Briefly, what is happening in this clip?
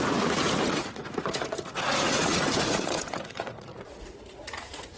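Ice cubes poured over live crabs in a plastic basin, clattering and clinking loudly in two pours.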